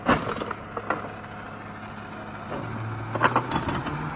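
Rear-loader garbage truck running at idle while bulky furniture is thrown into its hopper: a loud knock about a third of a second in, a few lighter clatters after it, and another cluster of knocks about three and a half seconds in. The engine speeds up partway through, its hum rising in pitch.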